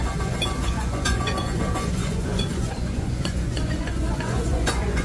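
Food sizzling on a hibachi flat-top griddle, with a few sharp clicks of cooking utensils.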